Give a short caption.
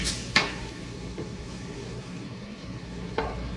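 A wooden spoon stirring and scraping rice as it sautés in an aluminium pressure cooker.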